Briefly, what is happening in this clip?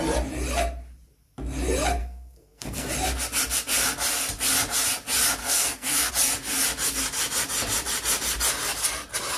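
Hand file rasping on a metal part of an antique crepe iron held in a vise.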